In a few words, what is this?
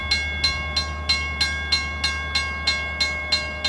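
crossing bell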